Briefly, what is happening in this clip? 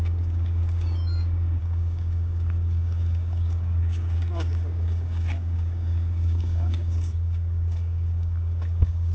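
Luggage being hauled up a steep, muddy dirt slope.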